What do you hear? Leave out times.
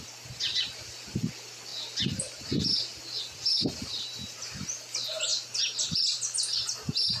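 Birds chirping, short high chirps and calls repeating throughout, with soft low thumps now and then.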